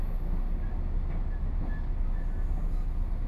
Yangmei City, Taoyuan - In a local train
In a local train, on the train, Binaural recordings